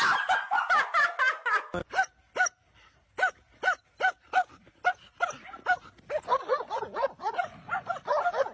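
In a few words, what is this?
dog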